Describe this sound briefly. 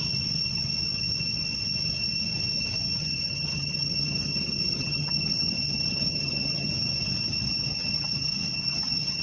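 A steady high-pitched whine that holds one pitch with a fainter overtone above it, over a constant low rumble.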